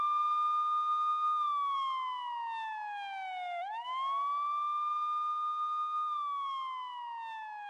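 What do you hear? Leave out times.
Siren wailing: a single clear tone that sweeps quickly up, holds.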